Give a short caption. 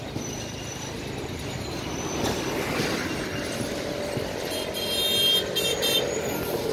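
A long rake of BCNA covered freight wagons rolling past. The wheels squeal with a high-pitched whine that comes and goes.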